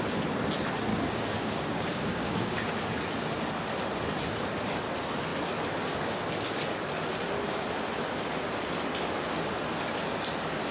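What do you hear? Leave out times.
Steady monsoon rain falling: an even hiss with scattered drop taps.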